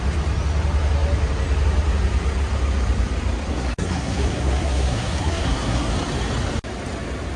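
Street ambience of motor traffic: cars and vans driving by with a steady low rumble of engines and tyres. The sound breaks off abruptly twice, about three and a half and six and a half seconds in, and is quieter after the second break.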